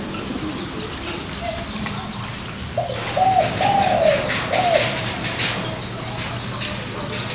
SBG, El Petit Zoo den Pere - Mañana
Ambiente en el Petit Zoo den Pere una mañana de verano.
4 August 2011, 09:30